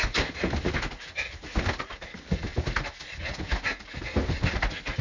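Hurried footsteps going down a stairwell, irregular knocks and thuds, with heavy panting breaths.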